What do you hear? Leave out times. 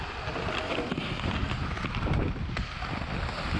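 Inline skate wheels rolling over concrete, with wind on the microphone, broken by several sharp clacks as the skates strike and grind a concrete ledge.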